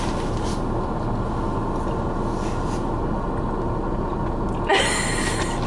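Steady low hum of a car cabin. About four and a half seconds in comes one short, sharp breath sound, such as a quick laugh or gasp.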